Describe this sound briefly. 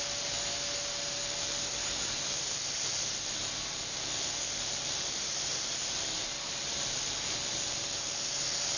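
Blade 130X micro RC helicopter hovering: a steady high motor whine over the hiss of the spinning rotor blades, with a constant lower tone underneath. Its tail rotor hub has just been re-trued on the tail shaft.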